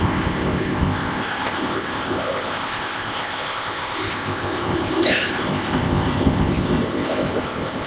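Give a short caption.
Motor launch's engine running under way, with wind rushing over the microphone and water noise.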